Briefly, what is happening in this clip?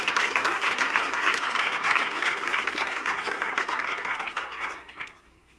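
Audience applauding.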